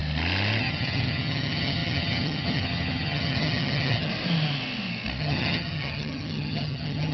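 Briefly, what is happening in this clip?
Coe self-propelled nut tree shaker working through an orchard.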